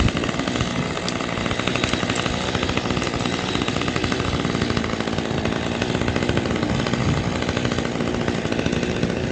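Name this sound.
chainsaw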